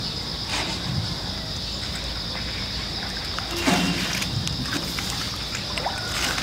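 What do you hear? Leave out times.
Steady high chorus of insects outdoors.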